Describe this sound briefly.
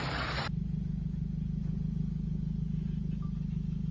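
Off-road vehicle engine revving, rising in pitch, as it drives through snow, mixed with a broad rushing noise.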